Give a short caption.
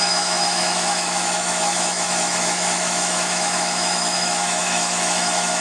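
BS-180 knife-type hammer mill running steadily while grinding dry moringa leaves through a 4 mm screen: a loud, even whirring hum with a steady high whine over it.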